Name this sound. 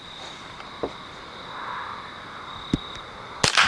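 rifle shot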